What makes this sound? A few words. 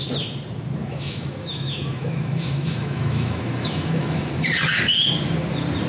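conure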